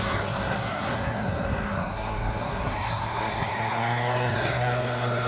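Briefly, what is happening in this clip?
Two-stroke Simonini Gold 200 engine and 125 cm propeller of a Fly Products Flash paramotor trike droning steadily in flight.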